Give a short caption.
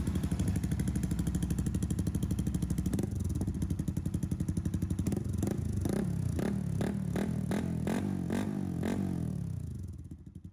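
Honda motorcycle engine breathing through an aftermarket Coyote Start sport exhaust: it idles just after being started, is given about eight quick throttle blips.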